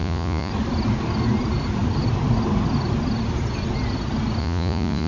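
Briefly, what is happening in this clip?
Wind rumbling on the microphone in open country, with faint bird calls over it.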